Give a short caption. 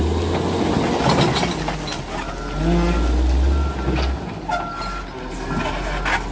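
Heavy earth-moving machinery diesel engines running, their low rumble rising and falling with the work.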